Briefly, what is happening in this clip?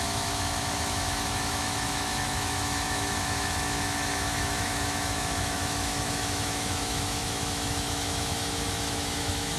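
CNC stone machining center's spindle running a tool along the edge of a marble countertop under a water-coolant spray: a steady machine whine of several pitches over a constant hiss of water and grinding.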